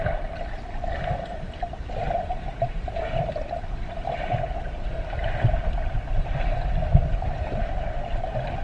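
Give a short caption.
Underwater water noise heard by a camera below the surface: a muffled, steady hum that swells and fades, with light crackles and soft low thumps of moving water.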